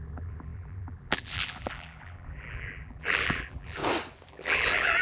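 A single rifle shot at a coyote about a second in, followed half a second later by a fainter crack. A voice calls out near the end.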